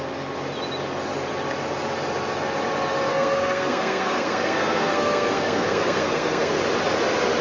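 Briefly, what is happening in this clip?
JCB 419S wheel loader's diesel engine working under load as it pushes a buckrake of chopped maize up the silage clamp.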